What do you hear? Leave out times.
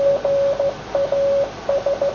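Audio from an amateur moonbounce station's radio receiver: a low steady hum.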